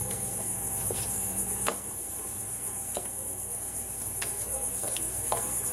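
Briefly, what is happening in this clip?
Hands rubbing dry seasoning into raw pork chops in a stainless steel bowl: soft handling of the meat with scattered light clicks and knocks against the bowl. A steady high-pitched hiss runs underneath.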